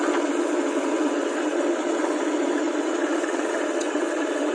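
JCB 3DX backhoe loader's diesel engine running steadily while the backhoe arm digs soil.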